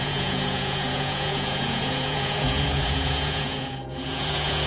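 Cordless drill spinning a sanding pad against a wood-PLA and epoxy puzzle blank turning on a lathe: a steady sanding hiss over the whine of both motors. It briefly dips about four seconds in, as the pad eases off the work.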